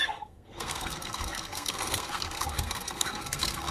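Anchor chain rattling out over the bow through the anchor winch, a fast run of metal clinks beginning about a second in, over the wash of water against the hull.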